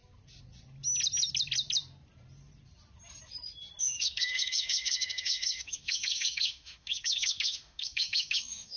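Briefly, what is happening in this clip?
Bar-winged prinia (ciblek) singing energetically.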